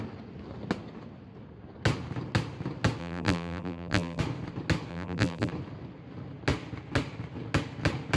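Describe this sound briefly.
Daytime fireworks display.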